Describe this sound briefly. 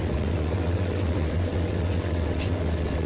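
Ferry's engines running with a steady low drone and a faint steady whine above it, with a few light knocks.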